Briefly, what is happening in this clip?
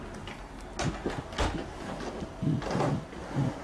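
Ikea storage drawers fitted with wheels being handled and rolled under a bed.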